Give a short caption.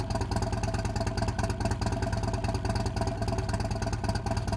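Harley-Davidson Road King Special's Milwaukee-Eight 107 V-twin.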